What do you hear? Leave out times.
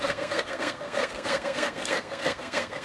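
Hand food preparation with knives and kitchen utensils: a run of quick scraping and rubbing strokes, with a few sharper knocks, as eggplants are peeled and cut.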